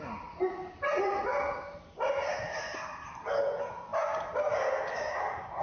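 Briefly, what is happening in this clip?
Dogs barking and yipping over and over in short bunches with brief pauses between.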